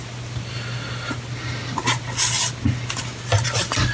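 Hard plastic snap-together model-kit parts being handled and fitted. It is faint at first, then a brief rustle and a few light plastic clicks in the second half, the last one sharper, over a low steady hum.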